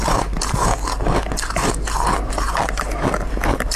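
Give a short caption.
Close-up biting and chewing of frost-covered ice.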